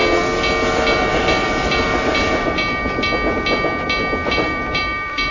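Railroad crossing bell ringing about twice a second over the steady rumble and clatter of a passing train. Near the start a steam locomotive's whistle sounds for about two and a half seconds.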